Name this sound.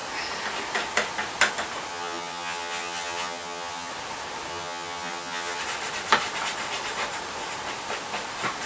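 paintbrush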